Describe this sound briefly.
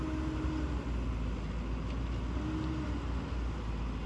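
Hyundai crawler excavator's diesel engine running under hydraulic load as it digs and dumps mud into a tipper truck, over a steady low rumble. Its pitch steps up and down several times as the machine works.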